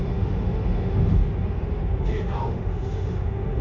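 Steady tyre and road noise inside the cabin of a moving Tesla Model 3 electric car, a low even rumble. A brief bit of voice comes about halfway through.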